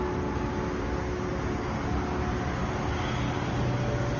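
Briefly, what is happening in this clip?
Road traffic.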